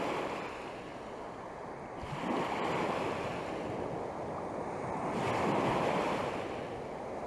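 Small Lake Superior waves break and wash up a sandy beach, surging and receding about every three seconds.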